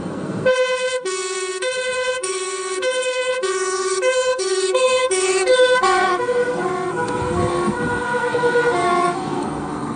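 Fire truck's two-tone siren alternating between a high and a low note, starting about half a second in. Its pitch drops as the Volvo truck passes, and the siren stops about nine and a half seconds in, leaving the truck's diesel engine and road noise.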